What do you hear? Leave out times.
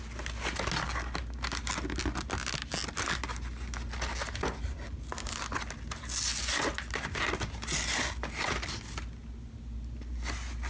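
Cardboard box and plastic blister packaging being handled and opened by hand.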